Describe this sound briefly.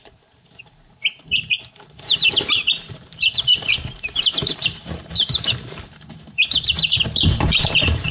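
Three-week-old chicks peeping in quick runs of short, high chirps, with sharp taps and low thumps as they peck feed from a ceramic dish.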